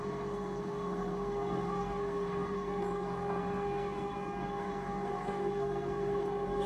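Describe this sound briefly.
WAP-4 electric locomotive's horn sounding long, steady blasts as the express approaches at speed over the running noise of the train.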